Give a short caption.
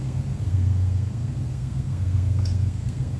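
A steady low machine hum with a slow, uneven throb, over which come scattered light clicks and knocks of hands fitting an alternator onto a test bench's mounting bracket.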